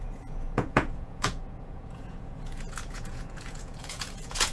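Gloved hands handling a trading card and a rigid plastic toploader: a few sharp plastic clicks about a second in, then crinkling and rustling of plastic and pack wrappers near the end.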